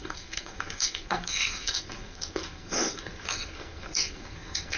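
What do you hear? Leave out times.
Small metal spoon and fork clicking and scraping against ceramic plates at irregular intervals, with chewing of mouthfuls of chatpate.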